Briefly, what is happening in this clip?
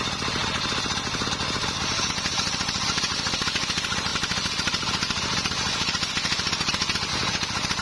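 Homemade belt-driven circular saw bench ripping a waru (sea hibiscus) log lengthwise into battens: the blade cutting steadily through the wood over its drive engine running.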